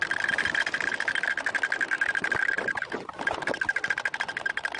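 Several mechanical drumming and walking toys running at once: a fast clatter of clicks from the plastic drums and gears, with a steady high tone under it that breaks off briefly about three seconds in.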